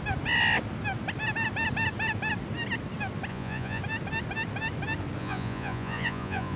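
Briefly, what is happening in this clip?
White-breasted waterhen calling: rapid series of pitched notes in repeated bursts.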